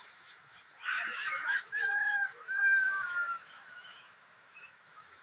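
A bird calling: a loud call of a few pitched notes lasting about two and a half seconds, starting about a second in, the last note long and falling in pitch at its end.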